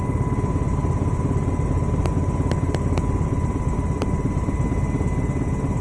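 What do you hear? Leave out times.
Helicopter in flight, heard from on board: a steady low rumble of engine and rotor.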